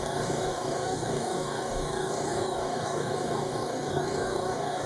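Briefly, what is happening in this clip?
Small tankless direct-air compressor running steadily.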